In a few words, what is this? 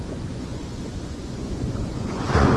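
surf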